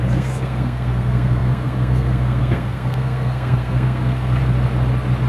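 Steady low hum of an idling engine, unchanging throughout.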